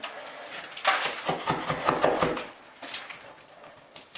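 Drywall knife scraping painted popcorn texture off a drywall ceiling: a burst of rapid scratchy strokes lasting about a second and a half, then a couple of shorter scrapes near the end.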